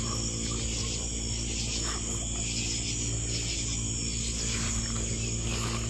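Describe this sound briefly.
Crickets and other insects chirring steadily, with a faint regular pulse in the high chorus.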